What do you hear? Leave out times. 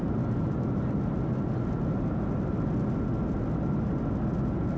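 Steady in-flight cabin drone of a Boeing 737-700 heard from a window seat: a deep, even roar of its jet engines and the airflow over the fuselage, with a thin steady whine above it.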